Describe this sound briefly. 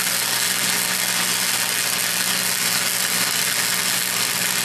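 Wire-feed welder arc running continuously on steel at about 100 amps: a steady sizzling crackle like bacon frying over a low hum, the sound of a well-set arc.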